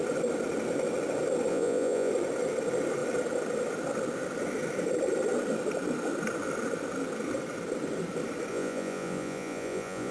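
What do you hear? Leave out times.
Underwater ambience: a steady muffled rush with gurgling swells a few times, from air bubbling out of surface-fed sea-walking diving helmets.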